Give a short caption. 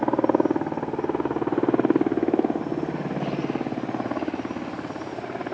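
Kamov Ka-52 attack helicopter flying past.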